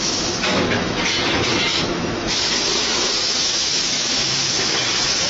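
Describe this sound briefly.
Dense mechanical noise from automatic pipeline welding with a CRC-Evans orbital welder.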